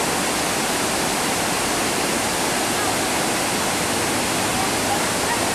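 Steady rush of water pouring down a water-ride flume.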